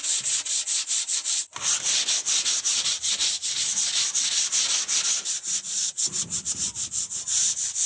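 Hand sanding of primer on the panels of a small box trailer: sandpaper on a pad rasping in quick, even back-and-forth strokes, knocking down the rough, crusty primer coat. There is a short break about a second in.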